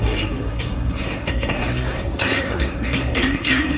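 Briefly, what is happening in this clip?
Market ambience.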